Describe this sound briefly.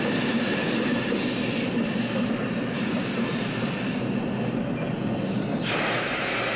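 Steam-hauled train of log flatcars running past, with a steady clatter of wheels on the rails.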